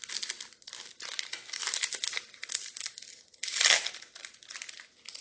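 Crinkling and crackling of a Magic: The Gathering booster pack's foil wrapper being handled, with a louder crinkle about four seconds in.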